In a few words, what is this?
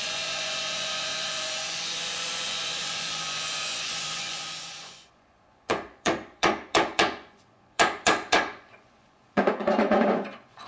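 angle grinder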